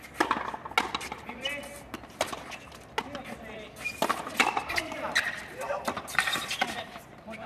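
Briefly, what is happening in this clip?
Frontenis rally: a hollow rubber ball cracking sharply off strung rackets and the frontón's front wall, at irregular intervals. Indistinct voices between shots.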